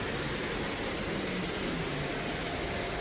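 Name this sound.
ambient noise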